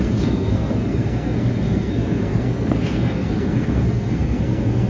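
Delhi Metro Pink Line train running, heard from inside the carriage as a steady low drone.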